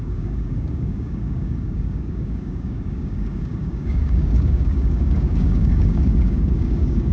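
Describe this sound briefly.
Cabin rumble of a Boeing 737-900ER on landing, from its engines and the rush of air and runway.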